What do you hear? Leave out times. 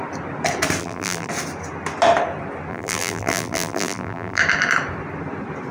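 Sharp clicks and taps of a spoon and small plastic spice tubs being handled and set down.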